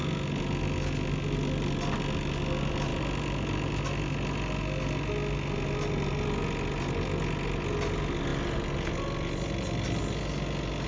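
Steady hum of a computer fan running inside a still-air egg incubator.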